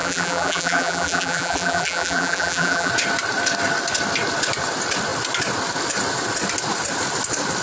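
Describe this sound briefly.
Water gushing steadily from the outlet pipe of an engine-driven well pump into a masonry tank.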